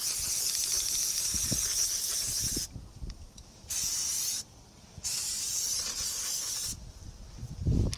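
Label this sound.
spray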